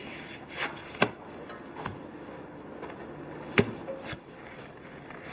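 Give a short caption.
Playing cards (a tarot deck) being slid and laid down on a table: soft rubbing of card on the tabletop with a few sharp taps as cards are set down.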